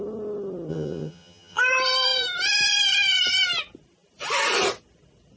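Two domestic cats squaring off: a quiet low yowl that rises and falls, then a louder, wavering yowl about one and a half seconds in, and a short hiss about four seconds in.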